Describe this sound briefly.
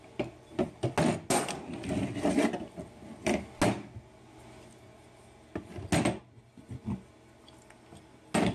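Aluminium Do-it frog-lure mold blocks and metal C-clamps clanking, knocking and scraping as the clamps come off and the mold halves are set down, slid together and pulled apart on a table: irregular sharp knocks and short metal scrapes.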